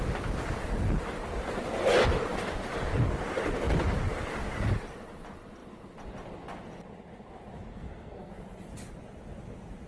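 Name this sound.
passing train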